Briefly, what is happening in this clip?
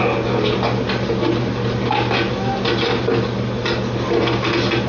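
An old film soundtrack heard through a television's speaker.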